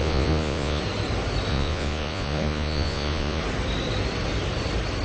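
Steady rush of a flowing river, with faint, short high-pitched chirps that come and go.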